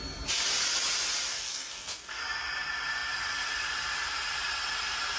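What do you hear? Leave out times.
Union Pacific Big Boy No. 4014 steam locomotive heard from inside its cab.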